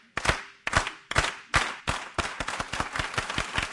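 Hand clapping by the speaker and the audience together: slow single claps, about two a second, that speed up and grow into a dense, fast group clap as more people join in.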